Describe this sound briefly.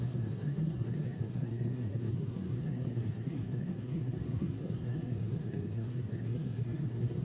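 Yamaha RD350's two-stroke parallel-twin engine idling steadily.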